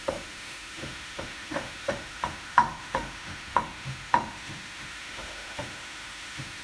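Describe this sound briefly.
Beef mince, onion and grated carrot sizzling steadily in oil in a frying pan while being stirred, the mince browning. A spoon scrapes and taps against the pan.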